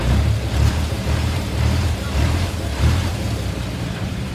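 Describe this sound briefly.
River ferry's engine running.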